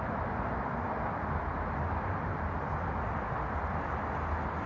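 Steady outdoor background noise: an even low rumble with a soft hiss, no distinct events.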